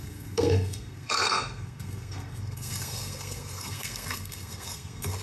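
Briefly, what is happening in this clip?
Kitchen water sounds: pouring and dripping water, with a few sharp knocks of dishes or utensils.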